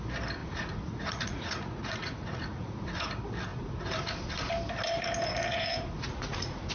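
Light metallic ticks and clinks as the balancer install tool's threaded rod and nut are turned by hand and pulled off the crankshaft snout of an LS 5.3 engine. A ringing clink comes about five seconds in and a sharp click near the end.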